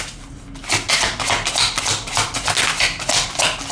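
A tarot deck being shuffled by hand. The cards start slapping together about a second in and keep going in a quick, irregular run of papery clicks.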